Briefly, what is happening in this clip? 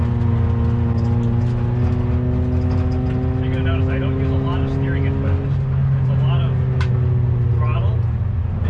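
Race car engine heard inside its caged cabin while being driven on the ice. Its pitch climbs under throttle and drops back several times as the driver lifts and shifts.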